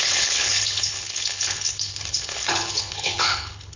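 Bay leaves sizzling in hot oil in a metal karahi. The sizzle starts loud as they hit the oil and fades gradually, with a brief burst of stirring about three seconds in.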